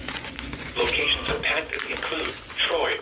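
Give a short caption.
Automated National Weather Service voice reading a tornado warning through the small speaker of a Midland weather alert radio.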